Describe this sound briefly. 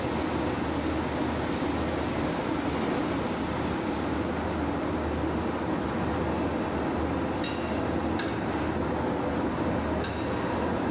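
RX-25 cross shaft mechanical power press running with a steady mechanical hum.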